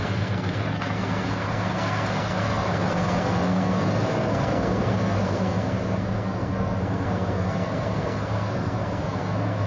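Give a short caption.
Nissan off-road trucks driving through muddy, water-filled ruts: a steady engine hum under splashing water and mud spray.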